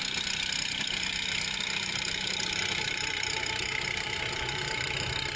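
Small motorboat's engine running steadily as the boat moves over choppy water, its hum under a rushing hiss of water and wind; the sound eases off a little about halfway through.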